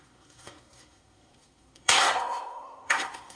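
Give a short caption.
Sledgehammer blows on the steel tube reinforcement of a UAZ Patriot bumper, struck through a hand hammer held against it as a drift to straighten the bent metal.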